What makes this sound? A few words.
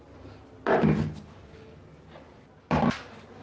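mixer jar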